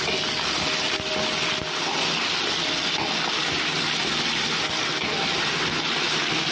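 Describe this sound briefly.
Marinated chicken pieces deep-frying in hot oil in a steel pan.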